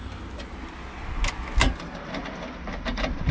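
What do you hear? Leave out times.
Socket ratchet clicking in quick runs, driving in the bolts that hold a lawn mower's recoil starter cover.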